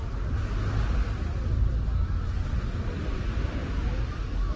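Crowded beach ambience: wind buffeting the microphone in a low, uneven rumble, with faint chatter of beachgoers in the background.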